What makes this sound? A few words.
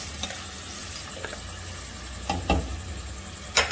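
sizzling stock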